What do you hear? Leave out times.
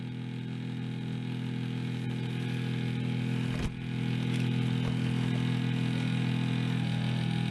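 Refrigerator condenser fan motor running with a loud, steady rumbling hum. The plastic fan is loose on its worn motor, which the repairer takes for a shot fan bearing.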